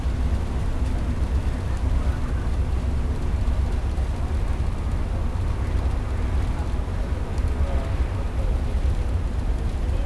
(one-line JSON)
{"title": "South Ferry Plaza, Whitehall St, New York, NY, USA - Boarding on the Staten Island Ferry, a Soundwalk", "date": "2018-04-14 10:00:00", "description": "Soundwalk: Boarding on the Staten Island Ferry.", "latitude": "40.70", "longitude": "-74.01", "timezone": "America/New_York"}